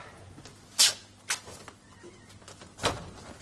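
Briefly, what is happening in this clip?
A door being opened and shut: scattered clicks and knocks.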